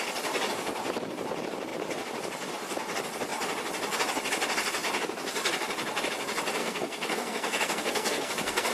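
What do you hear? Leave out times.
Steam-hauled passenger train heard from an open carriage window, with a steady running rumble and wheels clicking over the rail joints.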